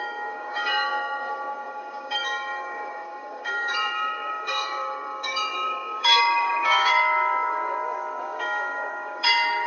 Olomouc, Czech Republic - (-131) Olomuc Astronomical Clock
Olomuc Astronomical Clock at noon recorded with Zoom H2n
sound posted by Katarzyna Trzeciak